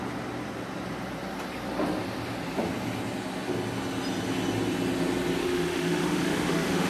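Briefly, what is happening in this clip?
Heavy industrial machinery running: a steady mechanical drone with a low hum underneath.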